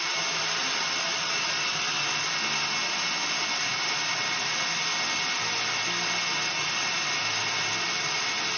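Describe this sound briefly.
Electric stand mixer running steadily, its motor giving a high whine as the beater turns cake batter in a stainless steel bowl.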